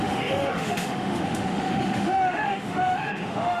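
Steady engine drone inside a military transport aircraft's cargo hold, with a steady mid-pitched hum in it. Faint voices call out a few times over the noise.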